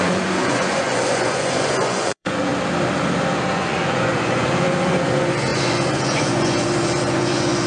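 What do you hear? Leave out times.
Caterpillar 330F hydraulic excavator running steadily, its diesel engine and hydraulics humming as it works a crusher attachment, with a few sharp knocks of the jaws on concrete.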